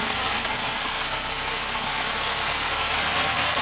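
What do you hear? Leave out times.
1930 Ford Model A pickup's four-cylinder flathead engine running steadily while driving, heard from inside the cab. It is very noisy because the carburetor has no air cleaner.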